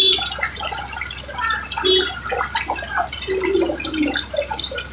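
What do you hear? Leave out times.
Indistinct voices of people talking.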